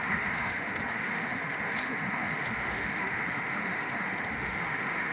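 Steady hiss with faint, scattered soft ticks from fingers mixing rice and potato kuzhambu on a plastic plate.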